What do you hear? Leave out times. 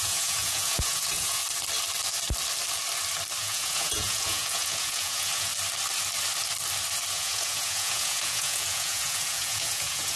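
Chopped onions frying in oil in a stainless steel pot: a steady sizzle full of fine crackles.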